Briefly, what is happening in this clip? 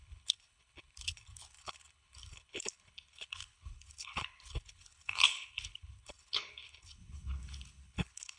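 Hands kneading soft, sticky bread dough in a glass bowl as olive oil is worked into it.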